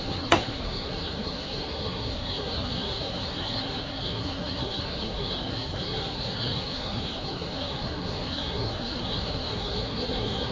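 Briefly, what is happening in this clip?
Insects chirping in a faint, steady, finely pulsing high trill over a low even background noise.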